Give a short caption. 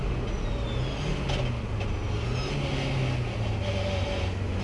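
Race car engine heard from inside the cockpit, pulling hard and rising in pitch.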